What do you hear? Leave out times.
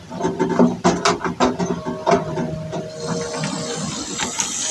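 Model train running past on its track.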